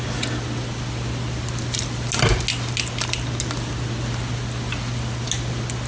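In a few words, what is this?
handling noise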